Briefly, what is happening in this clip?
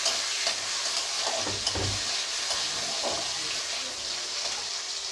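Chopped tomato sizzling in hot oil in a metal kadai, a steady frying hiss, with a flat metal spatula stirring and now and then scraping and tapping against the pan.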